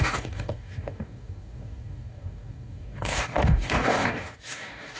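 A paperback book being handled: a brief rustle at the start, then near quiet, then a second spell of rustling and handling noise about three seconds in.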